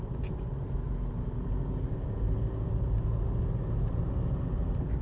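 Isuzu MU-X four-wheel drive driving along a dirt track, heard from inside the cabin: a steady low rumble of engine and tyres with a few faint ticks and rattles.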